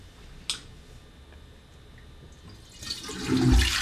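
A single sharp click, then from about three seconds in, water rushing into the bowl of a Swedish urine-diverting, dual-flush toilet as it is flushed on its short urine setting, with a low thump near the end.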